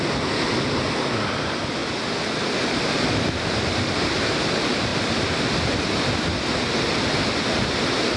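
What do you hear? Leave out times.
Devil's Throat (Garganta del Diablo) cataract of Iguazu Falls: the steady rush of a huge volume of falling water.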